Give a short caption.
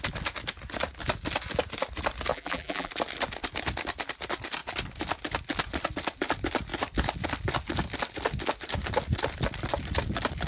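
Fried chicken wings being shaken with salt and chili inside a lidded plastic pitcher: a rapid, continuous rattling clatter of the wings knocking against the plastic walls.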